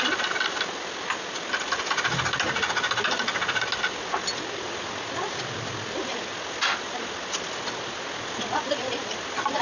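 Pine timber being handled on a concrete floor: a run of small wooden clicks and taps, then one sharp knock of wood on wood about six and a half seconds in, and a few more taps near the end.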